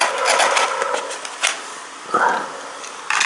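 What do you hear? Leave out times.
Utility knife blade cutting through clear packing tape on a small cardboard box: a series of short scraping strokes.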